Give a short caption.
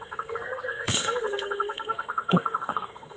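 White-breasted waterhen calling.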